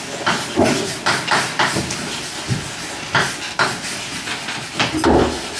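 Chalk writing on a blackboard: a run of short taps and scratches as each word is written, with the loudest knock about five seconds in.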